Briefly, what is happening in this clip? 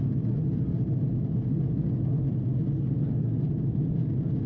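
Steady low roar of an Airbus A330-300 in flight, its engines and the airflow heard from inside the passenger cabin.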